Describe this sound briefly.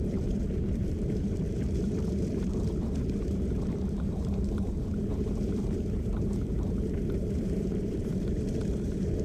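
Steady low rumble of wind buffeting the microphone and tyres rolling on a gravel trail, moving at about 12–15 mph.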